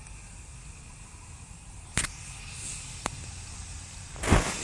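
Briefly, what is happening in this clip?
A few sharp knocks or clicks over a steady outdoor hiss.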